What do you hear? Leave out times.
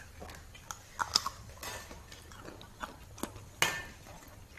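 A person chewing food, with scattered short clicks and taps of a plastic dish being handled.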